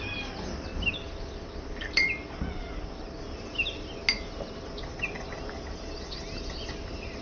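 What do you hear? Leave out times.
Birds chirping on and off in the background, with about half a dozen sharp clicks scattered through.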